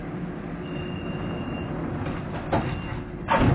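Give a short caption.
Steady running hum inside a SkyTrain suspended monorail car.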